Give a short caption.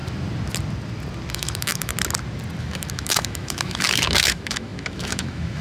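Crinkly plastic wrapping being picked at, peeled and torn off a toy capsule by hand: scattered crackles.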